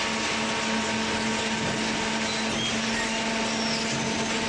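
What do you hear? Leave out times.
Automatic waste-paper baler running: a steady electric motor and hydraulic pump hum under an even mechanical rushing noise.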